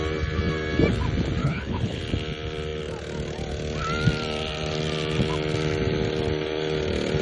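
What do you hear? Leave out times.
A child's mini dirt bike motor runs at low speed with a steady whine.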